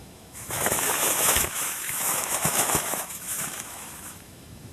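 Tent fabric rustling and crinkling as it is handled while the tent is pitched. It starts a little under a second in and dies away after about three and a half seconds.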